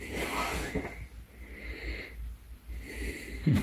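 Soft rustling of clothes being handled and folded on a bed. Near the end comes a brief, low vocal sound lasting about half a second.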